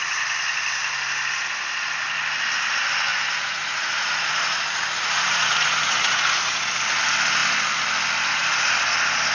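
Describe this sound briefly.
Cars driving along a slushy, snow-covered road: a steady hiss of tyres through wet snow under a faint engine hum, swelling and fading as vehicles pass.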